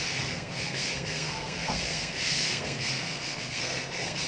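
Chalkboard duster rubbing over a chalkboard in a run of faint scrubbing strokes, wiping off chalk writing.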